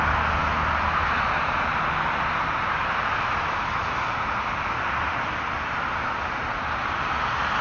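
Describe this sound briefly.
Jet engines of a twin-engine airliner at takeoff thrust on its takeoff roll: a steady rushing jet noise with a low rumble underneath.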